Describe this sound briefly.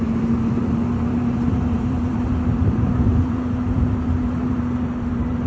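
Cat D6T LGP crawler dozer's diesel engine running as the machine moves out of sight.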